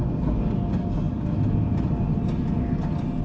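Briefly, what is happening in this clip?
Dark ambient drone: a steady, deep rumble with a sustained mid-pitched tone held over it and faint scattered clicks.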